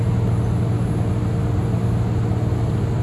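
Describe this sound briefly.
Transit bus engine running with road and tyre noise, heard from inside the passenger cabin while the bus drives along.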